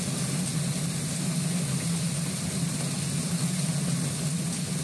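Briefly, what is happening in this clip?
Heavy hailstorm: a dense, steady rush of hailstones striking the ground and roofs.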